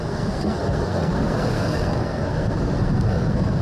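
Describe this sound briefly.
Choppy surf washing and churning, with wind buffeting the microphone.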